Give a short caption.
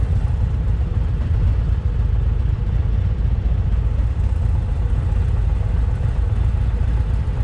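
2020 Indian Challenger's liquid-cooled V-twin engine idling steadily with a deep rumble.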